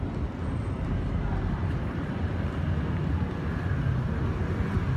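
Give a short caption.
City street ambience: a steady mix of traffic rumble and general street noise.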